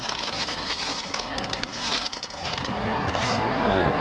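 Black plastic sheeting over a tent rustling and crinkling as it is handled and pulled, a dense run of crackles.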